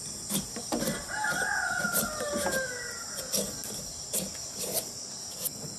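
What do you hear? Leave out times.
Cleaver blade shaving the skin off a green gourd in a string of short scrapes and clicks, with a steady chorus of crickets behind.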